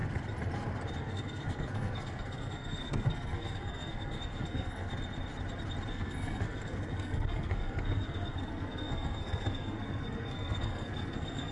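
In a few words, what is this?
miniature train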